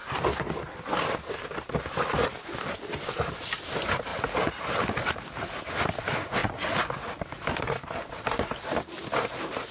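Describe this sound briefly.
Birch bark being peeled by hand from a fallen birch log: a run of irregular crackles and rustles.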